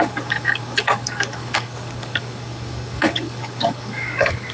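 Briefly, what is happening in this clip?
Small, irregular clicks and taps of plastic toy-train parts being handled and fitted together by hand.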